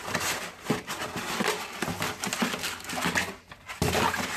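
Cardboard box and moulded pulp insert scraping, rustling and knocking as a boxed unit is pulled out by hand, with a heavier knock about four seconds in.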